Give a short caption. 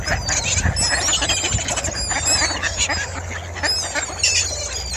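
A flock of mallard ducks quacking and jostling as they crowd in to feed, with gulls calling overhead.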